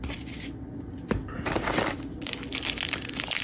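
A trading-card pack wrapper crinkling and tearing as a new pack is opened. It is faint at first and grows into dense, sharp crackles over the last two seconds.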